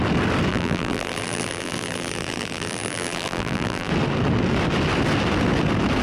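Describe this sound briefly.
Wind rushing over a helmet camera's microphone during a descent under an open parachute canopy.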